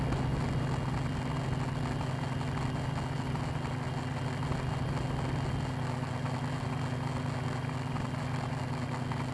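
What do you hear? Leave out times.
Tarot 680 Pro hexacopter's electric motors and propellers running steadily: an even, unchanging hum in flight.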